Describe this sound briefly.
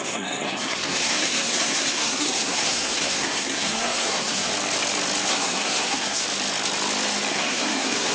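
Bolens walk-behind mulching mower with a Briggs & Stratton single-cylinder engine, running steadily under load while cutting grass.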